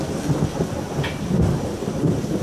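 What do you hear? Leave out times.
Rolling thunder over steady rain, rumbling in uneven swells.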